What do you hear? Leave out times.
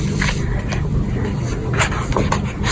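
Light scratching and rustling of paper and sticker sheets being handled, with a few soft sharp clicks.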